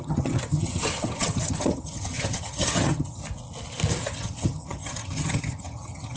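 Clear plastic wrap around a small cardboard parcel box crinkling as hands pull at it, in irregular crackles and sharp clicks.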